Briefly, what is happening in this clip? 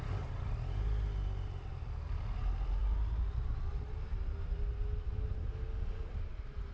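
Yamaha XSR900's inline three-cylinder engine running under way, heard from on the bike as a steady low rumble with road and wind noise.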